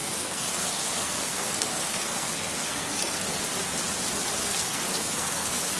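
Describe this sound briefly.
Steady rain sound: an even, continuous hiss with faint scattered drop ticks.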